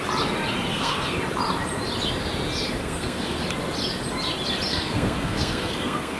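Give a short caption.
Birds chirping, with many short calls scattered throughout, over a steady low background rumble.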